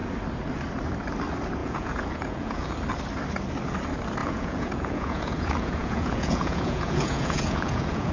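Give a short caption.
Double-stack container freight train rumbling steadily across a steel railway bridge overhead, with scattered clicks and clanks.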